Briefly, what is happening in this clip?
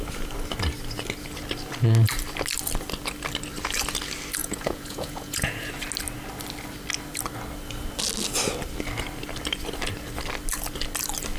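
Close-miked chewing of a plov casserole with melted cheese, with wet mouth clicks.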